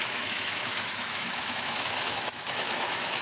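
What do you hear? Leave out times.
Model trains running on a layout: a steady whirring rattle of small electric locomotive motors and wheels on the track.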